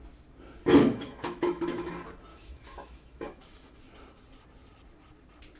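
Whiteboard marker writing a word on a whiteboard: a run of short, faint scratchy strokes. A brief louder sound with a low hum comes about a second in.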